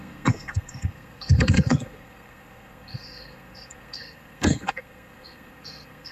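A few scattered computer keyboard clicks, one sharp key press about three quarters of the way through, over faint, irregular high-pitched chirps in the background.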